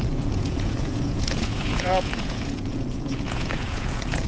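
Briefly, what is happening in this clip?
Wind rumbling on the microphone together with mountain-bike tyres rolling over cracked pavement and gravel on a climb.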